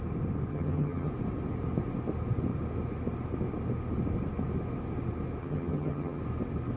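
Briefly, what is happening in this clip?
Steady hum of a car idling, heard from inside the cabin.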